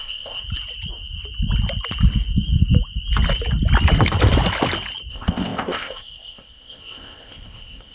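A hooked brook trout splashing and thrashing at the water's surface beside a boat: a long burst of splashing about three and a half seconds in and a shorter one near six seconds, with low thumps just before.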